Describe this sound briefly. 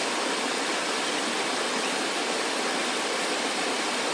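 Steady, unbroken rushing noise with no distinct events, like running water.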